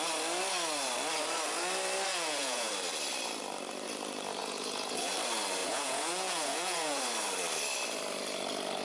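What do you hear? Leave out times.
Petrol two-stroke chainsaw cutting through tree branches.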